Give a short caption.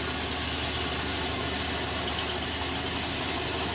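Circular sawmill running, its large head-saw blade cutting through an ash log on the carriage: a loud, steady mechanical din of blade and power unit.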